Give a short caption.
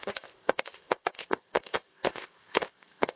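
Knife blades clicking against a steel plate as whole red pomfret are scored. There are about twenty sharp, irregular clicks, some in quick pairs.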